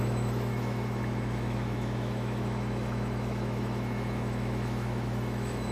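Steady drone of the wall-test chamber's equipment running: a low hum with a hiss over it.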